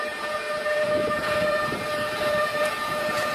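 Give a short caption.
Intermodal freight train of container wagons rolling past behind a Bombardier TRAXX MS2e electric locomotive.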